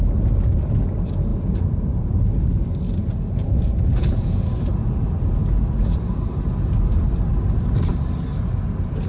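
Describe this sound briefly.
A car driving.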